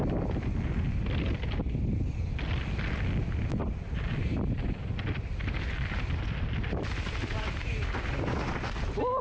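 Mountain bike riding down a dirt trail, heard from a bike- or rider-mounted action camera: steady wind buffeting the microphone, tyre rumble and the rattle and knocks of the bike over rough ground. A short pitched squeal sounds near the end.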